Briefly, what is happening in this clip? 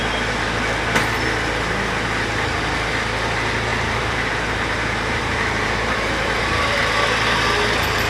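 A small ride car running along its guide track: a steady low hum with mechanical rattle, broken by a few sharp clicks.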